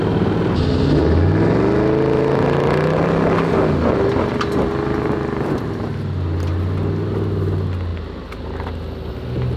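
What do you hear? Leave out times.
Four-wheel-drive vehicle engines working on a steep rutted dirt track, revs rising and falling.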